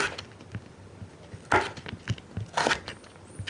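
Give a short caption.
Kitchen knife cutting carrots on a cutting board: irregular sharp knocks of the blade through the carrot onto the board, coming in runs with short pauses between them.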